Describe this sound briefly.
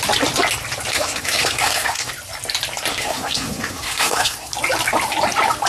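Lele catfish crowding and thrashing at the surface of a concrete pond as they take fish food.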